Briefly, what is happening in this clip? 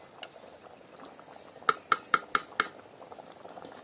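Ghormeh sabzi herb stew simmering in an aluminium pot, a steady bubbling, stirred with a metal spoon.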